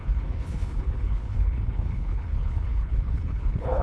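Steady low background rumble with no distinct event, and a short vocal sound as the narrator starts to speak near the end.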